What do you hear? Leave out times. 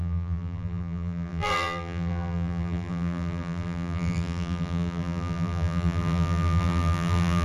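Pakistan Railways diesel-electric locomotive approaching with its engine growing louder.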